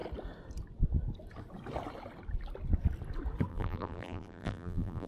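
Double-bladed paddle strokes beside a small inflatable PVC kayak: the blades dip and pull through calm water with splashing and dripping, and irregular low thumps between strokes.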